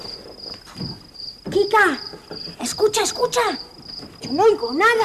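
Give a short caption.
A cricket chirping in a fast, steady, high-pitched pulsed trill.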